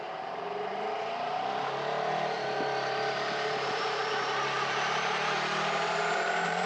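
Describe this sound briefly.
Diesel drag semi truck doing a burnout.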